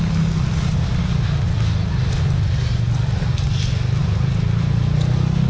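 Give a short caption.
Street traffic noise with a steady heavy low rumble.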